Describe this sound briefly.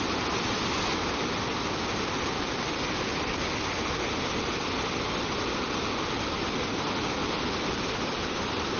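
Iguaçu Falls' huge cascades pouring into the gorge: a loud, steady roar of falling water that does not change.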